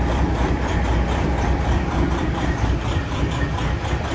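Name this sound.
truck engine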